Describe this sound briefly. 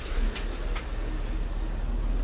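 Wind and road noise from riding a bicycle, picked up by a DJI Action 3's built-in microphone behind a foam windscreen: a steady low rumble under a rushing hiss.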